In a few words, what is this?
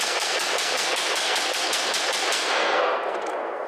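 rifle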